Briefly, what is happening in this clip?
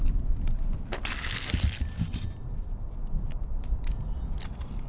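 Stainless-steel granulator parts being handled.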